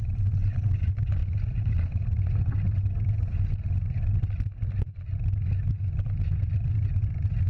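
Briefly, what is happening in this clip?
Mountain bike riding a dirt and gravel trail, heard through a GoPro Hero3+ on the bike: a steady low rumble of wind and rolling tyres, with short rattles and knocks as the bike goes over bumps.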